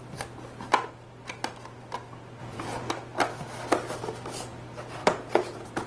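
Irregular clicks and taps with light rustling as the back panel of a small box is fitted and snapped shut over a filling of vase-filler balls.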